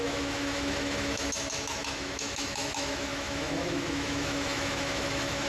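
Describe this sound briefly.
Sharp metallic clicks and clinks of metal tools and parts being handled.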